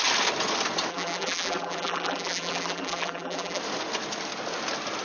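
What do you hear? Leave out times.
Steady rushing road and wind noise heard inside a car on a wet road, with scattered crackles.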